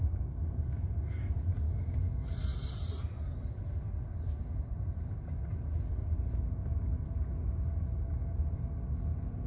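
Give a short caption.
Steady low rumble of a car's engine and tyres heard from inside the cabin as it drives down a concrete car-park ramp.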